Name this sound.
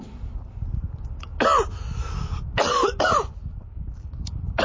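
cough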